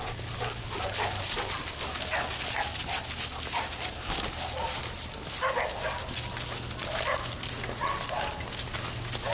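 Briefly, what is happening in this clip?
German Shepherds and the person filming moving through dry leaves and pine straw, with steady crunching and crackling underfoot.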